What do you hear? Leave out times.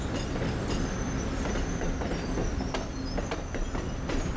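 Amtrak Silver Star passenger cars rolling slowly through a crossing, with a steady low rumble and wheels clicking over the rail joints.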